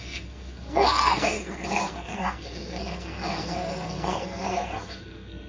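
Growling, animal-like vocal noises: a loud rising-and-falling growl about half a second in, then a string of shorter growls that fade toward the end.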